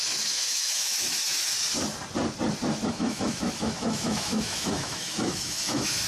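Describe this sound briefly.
Steam locomotive No. 564 standing with a steady hiss and low rumble.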